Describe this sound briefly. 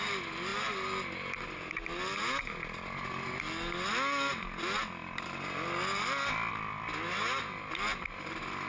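Yamaha Banshee quad's two-stroke twin engine revving up and down with the throttle while riding rough sand trails.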